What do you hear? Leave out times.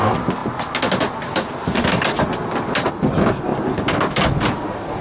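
Irregular knocks and clicks of someone moving about a yacht's wooden cabin with a handheld camera.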